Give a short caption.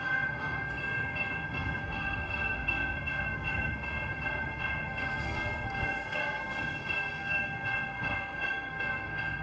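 Railroad crossing warning bells ringing in a steady, rapidly repeating pattern while the crossing gates come down, over a low rumble of road traffic.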